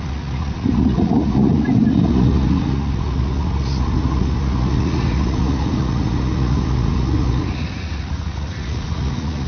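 JCB 4DX backhoe loader's diesel engine running as the machine moves about. It gets louder about half a second in and eases off near the end.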